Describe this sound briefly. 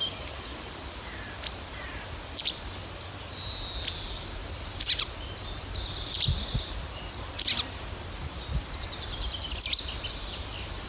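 Outdoor birdsong.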